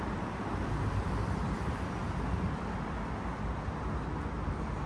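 Steady road traffic noise from vehicles passing on the bridge roadway beside the walkway.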